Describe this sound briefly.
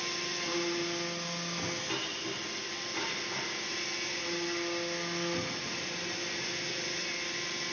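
20-ton hydraulic forging manipulator running, a steady loud hiss and machine hum.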